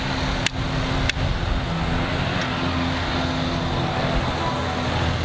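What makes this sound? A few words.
vehicle engine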